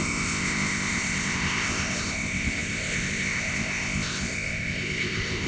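Cordless electric pet clipper running with a steady buzzing whine as it clips the fur on a dog's foreleg.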